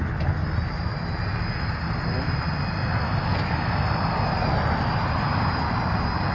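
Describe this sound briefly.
The 6.0-litre gas V8 of a 2008 Chevrolet Silverado 2500HD pickup running steadily.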